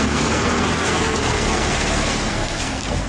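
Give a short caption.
Jeep Wrangler engine revving up and down as it drives through mud. Its tyres churn and splatter mud, with scattered crackling and clicks.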